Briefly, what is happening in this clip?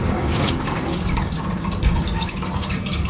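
Engine oil dripping into a drain pan as small irregular ticks, mixed with faint scrapes of a gloved hand working the oil filter loose in a cramped engine bay, over a low hum.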